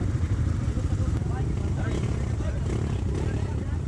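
Several dirt bike engines, among them a Kawasaki KLX140G close by, running steadily at low revs, with people's voices scattered over them.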